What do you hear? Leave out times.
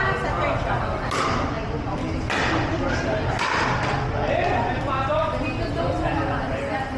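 Pickleball rally.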